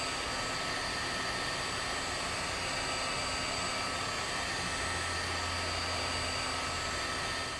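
Electric heat gun running steadily, its fan blowing a constant rush of hot air with a faint whine, warming a brake caliper so the paint adheres better.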